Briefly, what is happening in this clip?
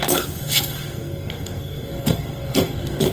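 Metal tools and parts clinking and knocking several times during motorcycle engine disassembly.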